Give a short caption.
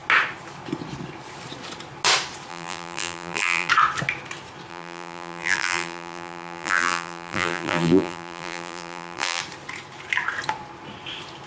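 Eggs cracked on the rim of a mixing bowl and dropped in: a scatter of short, sharp cracks, taps and knocks with quiet gaps between.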